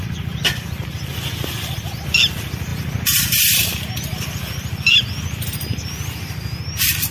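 Plastic bag crinkling in short bursts as it is handled and opened, loudest about three and a half seconds in. Birds chirp over a steady low hum.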